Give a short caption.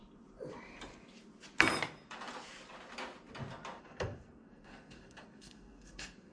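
Sheet metal being handled and clamped in a hand-operated sheet metal brake: scattered clacks and knocks of metal.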